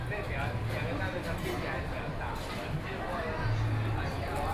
Zhentai St., Luodong Township - walking in the Street
walking in the Street, walking in the Night Market, Traffic Sound
Yilan County, Taiwan, 27 July 2014